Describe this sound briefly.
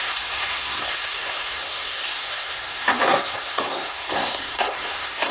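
Chopped onion, spring onion and green garlic sautéing in hot oil in a nonstick pan: a steady sizzle, with a spatula scraping and knocking against the pan as it is stirred.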